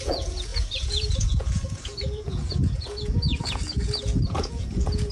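Young chicks peeping: a steady run of short, high, falling cheeps, two or three a second, over low irregular thumps.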